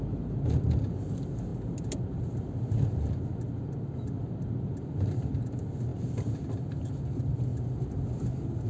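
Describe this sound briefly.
Car being driven on a highway: steady engine and tyre noise.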